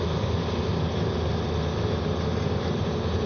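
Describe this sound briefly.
Caterpillar mini excavator's diesel engine running steadily while its boom and bucket dig.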